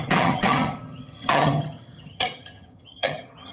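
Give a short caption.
Hammer striking a wooden beehive frame while it is being wired.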